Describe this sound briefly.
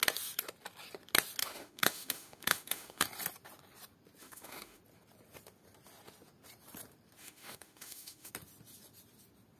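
Stiff dried lontar palm-leaf (ental) strips being handled and folded, rustling and crackling in bursts, with sharp clicks.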